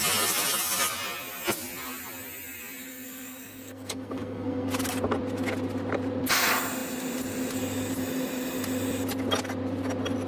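Steady electrical hum of shop equipment, with a short rush of noise at the start and scattered light clicks and knocks of small steel parts being handled against a magnetic welding square.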